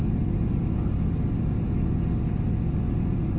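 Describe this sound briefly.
Steady cabin rumble of a Boeing 777-300ER in flight, heard from a window seat behind the wing: the two GE90-115B engines and the airflow over the fuselage make an even low roar, with a faint steady hum above it.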